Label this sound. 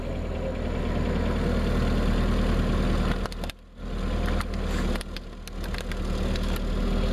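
laptop stomping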